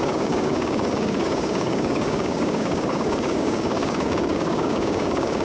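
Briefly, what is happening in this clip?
Boeing Vertol H-46 Sea Knight tandem-rotor, twin-turbine helicopter hovering with a slung cargo load: a loud, steady rotor and turbine noise with no breaks.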